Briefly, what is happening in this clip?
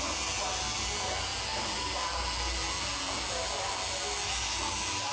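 Pen-style rotary tattoo machine running with a steady electric buzz as it fills in a tattoo on skin.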